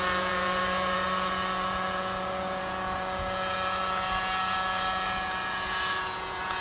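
Radio-controlled P-51 model plane's motor and propeller flying by, a steady pitched drone that holds nearly level in pitch. There is a short click near the end.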